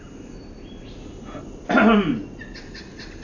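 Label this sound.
grunt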